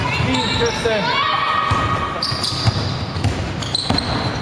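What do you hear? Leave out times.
Basketball bouncing on a wooden sports-hall court during play, with players calling out, all echoing in a large hall.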